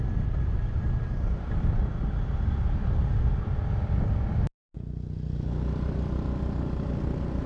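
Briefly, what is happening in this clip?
Steady low rumble of a moving road vehicle.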